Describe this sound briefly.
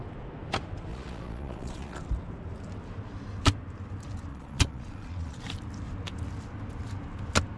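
Handfuls of wet mud slapped and pressed by hand into the gaps of a stone wall, heard as about half a dozen sharp, irregular slaps over a steady low background rush.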